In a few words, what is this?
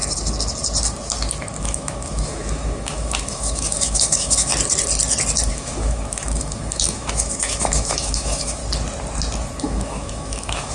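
toothbrush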